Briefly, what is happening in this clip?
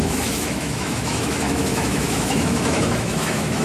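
Woven-bag shredder running, its cutters tearing woven plastic bags into flakes: a steady, dense mechanical noise over a constant low hum.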